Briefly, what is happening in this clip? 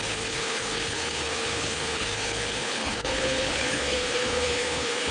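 Thickness planer running with a steady motor whine and a hiss as it planes pallet boards.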